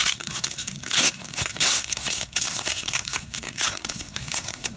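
Plastic wrapper of a football trading-card pack being torn open and crinkled by hand, a dense run of irregular crackles.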